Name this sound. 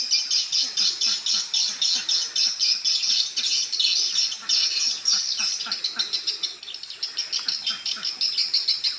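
swiftlet call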